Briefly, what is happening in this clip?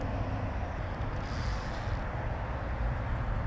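Steady road traffic noise from passing cars, with wind on the microphone. A thin, higher hiss comes and goes several times.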